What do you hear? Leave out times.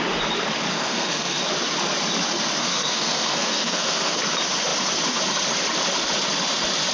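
Shallow muddy creek water flowing with a steady trickling hiss.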